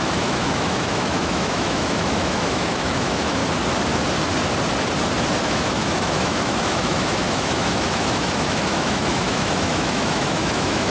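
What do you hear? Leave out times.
Waterfall and whitewater cascade rushing steadily, the falls running high with snowmelt; the rush grows gradually louder and brighter.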